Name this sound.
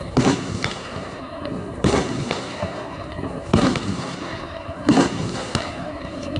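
fireworks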